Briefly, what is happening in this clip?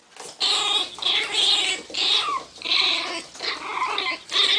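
Miniature pinscher snarling and growling in angry bursts, the warning of a dog guarding its box.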